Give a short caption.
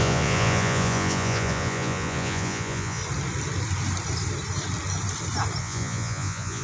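Outdoor background noise with a steady low rumble and faint, indistinct voices.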